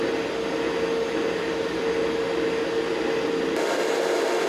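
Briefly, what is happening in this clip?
Saw-Ray magnetic saw switched on and running steadily: a constant hum with a single steady mid-pitched whine over a hiss.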